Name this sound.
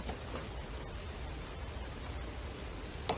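lock pick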